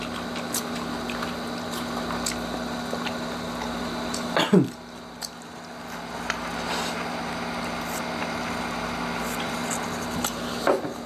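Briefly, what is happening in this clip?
Crisp crackling and crunching as pieces of chicharong bulaklak (deep-fried pork mesentery) are broken apart and chewed, with many short sharp cracks over a steady low hum.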